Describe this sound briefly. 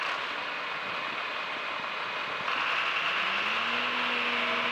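Terex SP2010 single-drum vibratory roller's diesel engine running as the machine drives.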